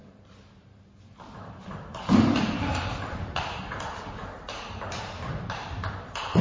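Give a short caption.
Table tennis rally.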